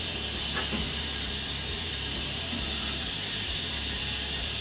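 Steady hiss of water rushing through a hot-water heating boiler's piping as one heating zone is purged, with a low hum underneath.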